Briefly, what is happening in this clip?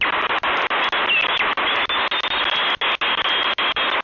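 Steady hiss from the nest-cam microphone, broken by brief dropouts, with faint high thin peeping calls from a bald eagle chick begging as it is fed.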